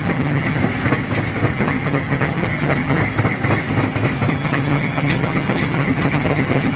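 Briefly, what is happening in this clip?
Jaw crusher running under load, crushing stone slabs between its jaws with a fast, steady rhythm of knocks.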